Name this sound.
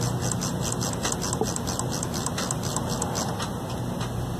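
rotary control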